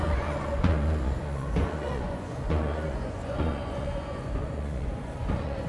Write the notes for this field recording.
Extremely loud shoutings from scouts, at the end of a very big race called K8strax.